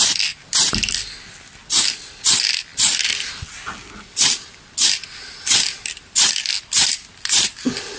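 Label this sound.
spray paint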